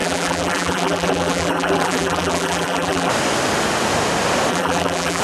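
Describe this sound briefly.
Caribbean Sea surf breaking against a rocky shoreline.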